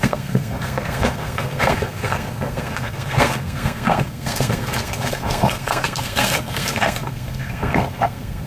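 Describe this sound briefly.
Hands handling camera packaging: paper inserts and a plastic tray giving scattered light clicks and rustles.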